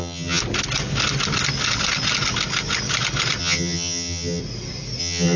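Elevator ride: a steady low hum, with a run of rapid, even clicks, about six a second, starting about half a second in and lasting some three seconds, and a soft thump near the end.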